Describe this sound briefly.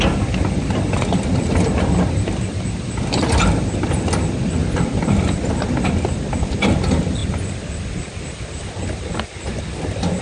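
Large-scale model freight cars rolling on steel rails.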